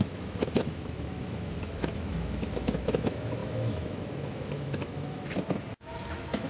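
Scattered light clicks and small knocks of a bolt and nut being handled on a slotted steel mounting bracket of a plastic concealed cistern, then gripped with pliers, over a steady background hiss. The sound cuts out for an instant about five and a half seconds in.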